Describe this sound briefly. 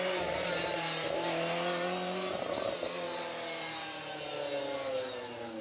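Lancia Rally 037's supercharged four-cylinder engine revving hard, its pitch climbing and dropping again and again as the driver accelerates and lifts.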